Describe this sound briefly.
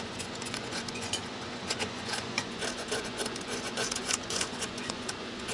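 Wooden toothpick scratching and pricking at a brittle dalgona sugar candy disc to break out the pressed shape: a rapid run of small dry clicks and scrapes.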